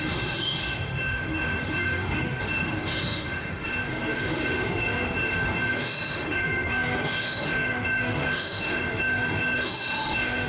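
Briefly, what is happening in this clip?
Loaded double-stack container well cars of a freight train rolling past, steel wheels clicking rhythmically over the rail with a continuous rumble. A steady high-pitched wheel squeal is held throughout.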